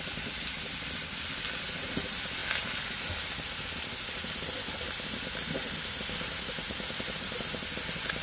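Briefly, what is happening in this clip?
Buffalo steak sizzling on a grill grate over a live fire: a steady hiss with a few faint pops.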